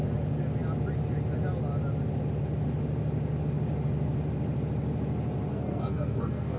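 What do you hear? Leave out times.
Truck's diesel engine running steadily under way, heard from inside the cab as a low, even drone.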